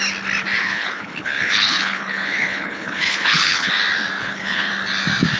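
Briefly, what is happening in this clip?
A large flock of gulls calling all at once, many overlapping squawks, over a steady low hum.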